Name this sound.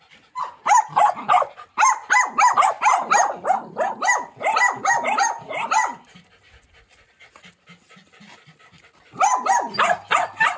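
dog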